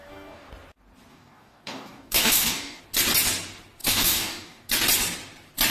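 Pneumatic nailer firing pins into a wooden window sash's glazing beads to hold the double glass. Five sharp shots, a little under a second apart, start about two seconds in, each followed by a short fading hiss.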